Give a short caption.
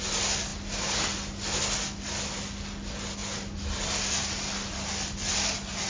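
A small foam paint roller loaded with water-based chalk paint rolling back and forth over a waxed, previously painted surface.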